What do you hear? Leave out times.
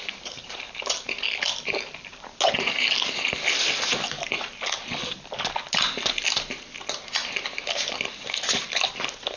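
Close-miked chewing and mouth smacks of a man eating baked stuffed bread.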